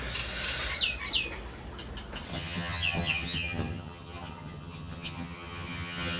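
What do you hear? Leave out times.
A bird chirping in short falling calls.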